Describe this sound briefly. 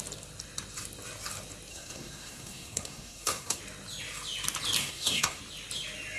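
Spicy red fish curry simmering in a pan with small bubbling pops and crackles, while raw anchovies are laid into it by hand with soft wet squelches.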